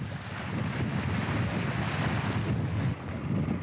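Wind buffeting the microphone over the rush of sea water along a moving boat's hull, a steady noise that builds about half a second in.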